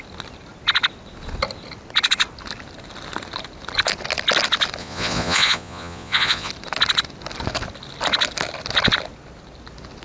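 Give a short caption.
A male orchard oriole bathing in a shallow bird bath, splashing water as it dips and flutters its wings.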